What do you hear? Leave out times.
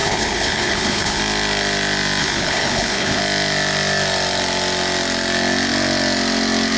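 Small live-steam model engine running, with a steady hiss of steam over a whirring hum that wavers slightly in pitch.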